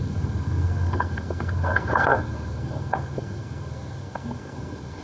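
Butchering a plucked chicken over a basin: small wet clicks and squelches of the carcass being handled and cut with a knife, with one sharp knock about two seconds in.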